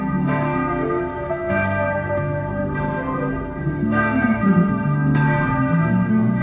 Mitte, Berlin, Germany - Cathedral Bell with guitar accompaniment, or vice versa
Late afternoon busker plays in time, sort of, with the cathedral bell.
18 October